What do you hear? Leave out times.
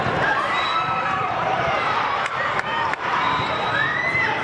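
Volleyballs being hit and bouncing, over a steady babble of many players' and spectators' voices and shouts in a large echoing hall.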